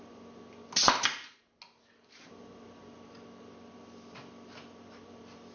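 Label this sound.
nail gun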